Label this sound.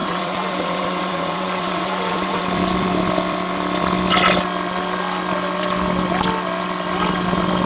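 engine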